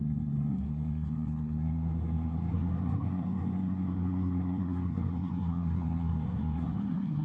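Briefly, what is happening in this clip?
Straight-piped BMW E92 M3's 4.0-litre V8 idling loudly and steadily, coming in suddenly at full loudness, its pitch shifting slightly a couple of times.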